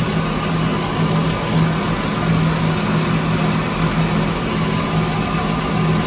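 Wake Up electric coffee roaster running mid-roast, a steady low mechanical hum with a thin higher tone over it, while the beans are in the drying stage turning yellow-green.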